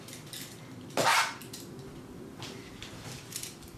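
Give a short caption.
Plastic paint bottle and small toy train handled on a tabletop.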